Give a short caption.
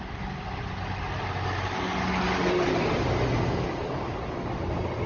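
Container freight train passing through at speed.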